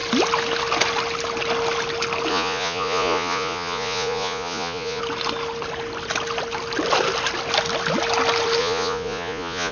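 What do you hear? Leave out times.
Gulls calling now and then, each call short and often falling in pitch, over a steady even hum and a light wash of wind and water.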